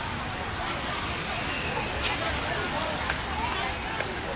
Madison St/Fairview Av, Queens, NY, USA - Ridgewood students return home
Ridgewood students return home and walk through snow and little puddles of water at Rosemary Park.